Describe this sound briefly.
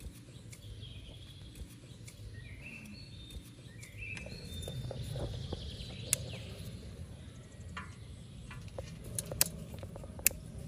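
Scattered sharp clicks and taps.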